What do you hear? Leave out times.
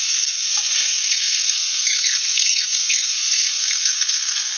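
Hand-ground HSS fly cutter on a horizontal mill cutting escapement teeth in a solid brass slug.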